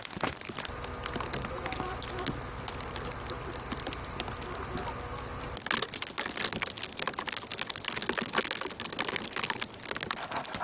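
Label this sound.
snow scraping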